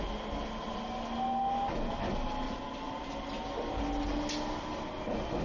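JR Shikoku 7000 series electric train pulling away and gaining speed: the whine of its inverter-driven traction motors rises in pitch in steps. The wheels clack over rail joints in quick pairs about two seconds in and again near the end.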